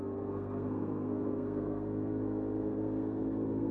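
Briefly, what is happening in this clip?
Honda Forza 350 scooter's single-cylinder engine running under way, heard from the rider's seat.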